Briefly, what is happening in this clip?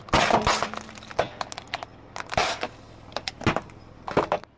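Plastic toys and objects crushed under a slowly rolling car tyre, cracking, snapping and crunching in several separate bursts with silent gaps between them.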